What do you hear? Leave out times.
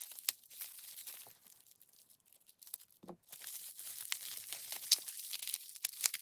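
Plastic bubble wrap being pulled open by hand, crinkling and tearing in irregular sharp crackles.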